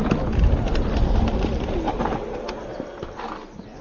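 Mountain bike riding noise: low wind and tyre rumble with scattered sharp clicks, dying away over the second half. Two short bird calls sound about two seconds in and again near the end.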